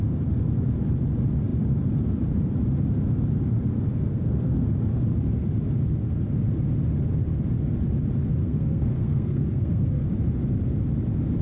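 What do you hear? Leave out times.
Boeing 767's twin jet engines at takeoff thrust, heard from inside the passenger cabin during the takeoff roll and climb-out: a loud, steady, low-pitched noise that does not let up.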